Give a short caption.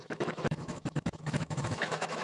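Home-made kerfing plane cutting along the edge of a wooden board: a fast, dense rasp of saw teeth in wood. After a cut, wooden pieces rub and scrape together.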